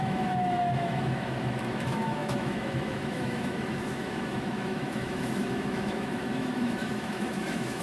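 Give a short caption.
Interior of an electric tram braking to a stop.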